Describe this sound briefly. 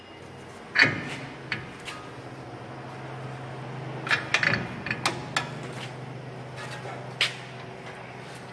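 Hand tools clicking and clinking against the steel front suspension parts of a pickup, in scattered single knocks.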